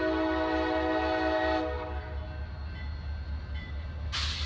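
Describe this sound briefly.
CSX diesel locomotive's multi-chime air horn sounding for a grade crossing: two short blasts.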